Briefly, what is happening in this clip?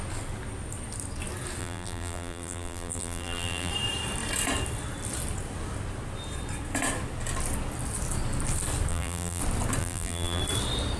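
A hand mixing rice and curry on a steel plate: wet, sticky squishing and clicking of fingers in the rice, with a few sharper taps against the metal plate.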